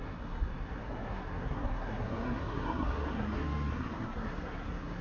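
Road traffic: a car passing, its noise growing louder around the middle and then fading.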